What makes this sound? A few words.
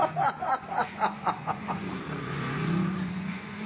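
vehicle engine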